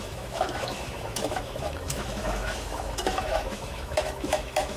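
A utensil stirring a pan of sautéing onion and tomato sauce on the stove. It scrapes lightly, then clinks sharply against the pan about five times near the end.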